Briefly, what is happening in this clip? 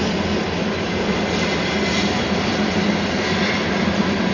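Freight train of ballast hopper cars rolling past, a steady noise of steel wheels running on the rails.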